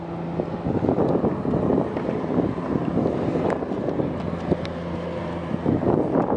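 Wind buffeting the microphone in gusts, with a steady low engine hum that comes in twice.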